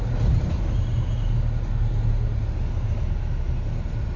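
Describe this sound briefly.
Steady low rumble of a moving vehicle.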